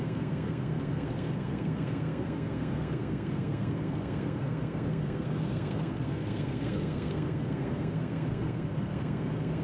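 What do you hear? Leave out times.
Inside a JR Central KiHa 75 diesel railcar under way.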